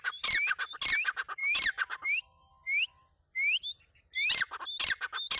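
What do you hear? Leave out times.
Grey francolin calling.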